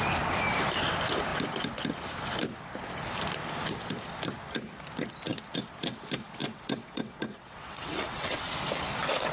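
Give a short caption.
Brick hammer driving a small cut nail through a cavity-tray membrane into the wall: a brief run of light taps.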